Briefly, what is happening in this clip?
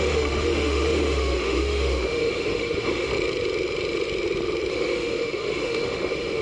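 Motorcycle engine running while riding, with a steady noise of the ride around it.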